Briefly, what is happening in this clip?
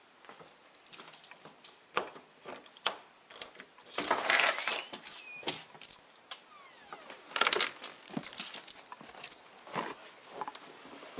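Metal jingling with scattered clicks and rustles as a dog is leashed and taken out, typical of a dog's collar tags and leash clip.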